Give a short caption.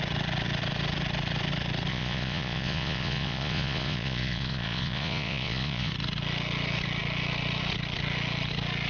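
Toolman LT5105 electric jackhammer running steadily, its chisel hammering and breaking concrete.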